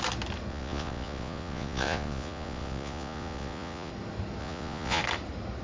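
Kitchen food-preparation handling noises: three brief soft noises, one at the start, one about one and a half seconds in and one about four and a half seconds in, over a steady low hum.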